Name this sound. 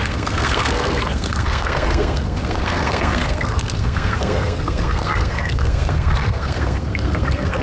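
water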